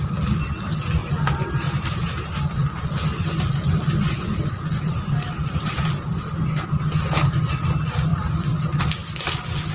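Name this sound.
plastic bag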